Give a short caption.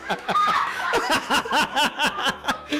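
Loud laughter, a rapid run of 'ha-ha' bursts going on throughout, with a few high held shrieks mixed in.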